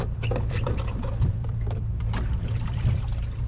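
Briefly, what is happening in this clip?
Boat engine running with a steady low drone, with irregular sharp knocks over it from a child kicking a plastic tote.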